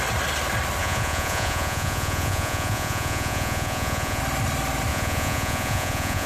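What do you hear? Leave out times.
IHI IS-010A mini excavator's two-cylinder Isuzu S2K70C diesel running with a steady low chug while the boom and arm are worked.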